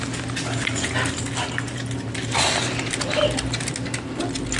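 Two small house dogs moving about: scattered light clicks of claws on a tile floor, and one short breathy huff from a dog about halfway through, over a steady low hum.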